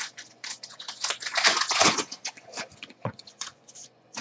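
Trading-card pack wrapper crinkling and cards rustling as they are handled: a run of rustles and light taps, densest between one and two seconds in, with a sharp tap a little after three seconds.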